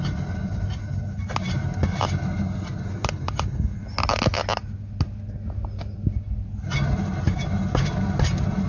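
Worn front wheel bearing of a BMW 5 Series E60 rumbling steadily as the hub and brake disc spin freely by hand; the bearing is due for replacement. Intermittent scrapes and ticks from the warped disc still brushing the brake pads, the loudest scrape about halfway through.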